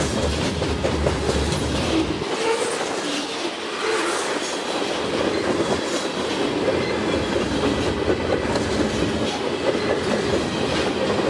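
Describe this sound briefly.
Freight train of covered hopper cars rolling past, wheels clattering over the rail joints with a steady rumble.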